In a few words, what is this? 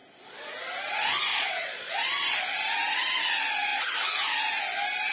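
drone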